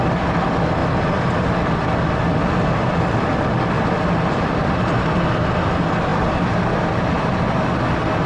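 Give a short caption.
Steady cabin noise of a Cessna Citation XLS business jet on final approach: the even rush of airflow over the airframe, with gear and flaps down, mixed with the constant hum of its twin turbofan engines. It is heard from inside the cockpit.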